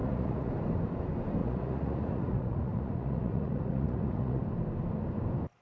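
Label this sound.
car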